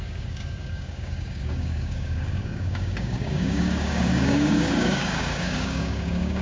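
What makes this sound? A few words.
engine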